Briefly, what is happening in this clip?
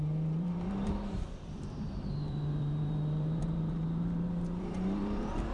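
BMW 435i's turbocharged N55 straight-six, fitted with an open carbon-fibre intake, accelerating. The revs climb in several pulls and drop back at each gear change.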